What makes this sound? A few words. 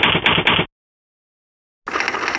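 typewriter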